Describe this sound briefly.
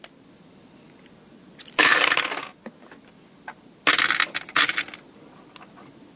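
A sharp metallic click.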